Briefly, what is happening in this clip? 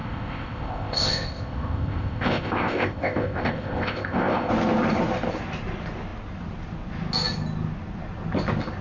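Dry cat food rattling into a bowl as it is poured from a crinkling plastic bag, with a couple of sharp clinks along the way.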